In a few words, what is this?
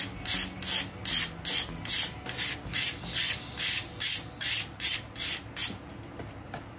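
sandpaper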